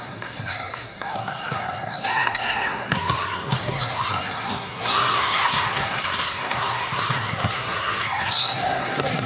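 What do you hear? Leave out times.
Basketball dribbled on a hardwood gym floor during play, amid the voices of players and spectators.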